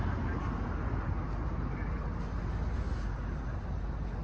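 Steady low rumble of road and engine noise inside the cabin of a 15-seat passenger van on the move.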